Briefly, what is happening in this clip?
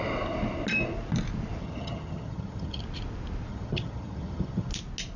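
Small sharp metal clicks and clinks, irregular throughout, as a thin tool pries at the retaining clip on a padlock's brass removable core held in the fingers.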